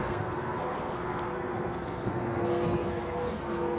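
Steady outdoor background noise with a low, even hum, and a few faint, short high chirps.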